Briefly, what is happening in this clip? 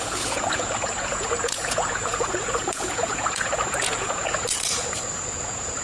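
Irregular sharp clacks and snaps of river stones knocking on pebbles and dry sticks being handled, over the low rush of a shallow stream. A steady high insect whine runs underneath.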